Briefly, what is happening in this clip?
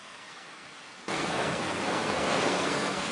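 A faint steady hiss.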